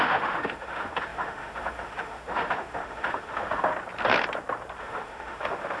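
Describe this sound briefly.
Stagecoach pulled by a galloping horse team.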